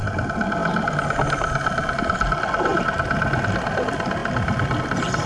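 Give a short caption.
Steady drone of a motor running at the surface, heard through the water on a hookah (compressor) dive, with irregular low gurgling surges of a diver's exhaled bubbles.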